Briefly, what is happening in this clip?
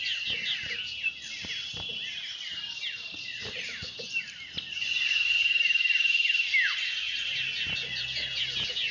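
Common iora (cipoh) singing in the rapid chirping, trilling style: dense runs of quick, shrill, downward-sweeping whistled notes.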